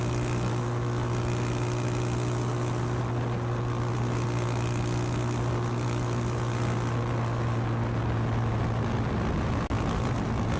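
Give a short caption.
KTM Duke 390's single-cylinder engine running through a Remus S-Flow slip-on exhaust with its silencer insert fitted, heard close to the muffler while riding.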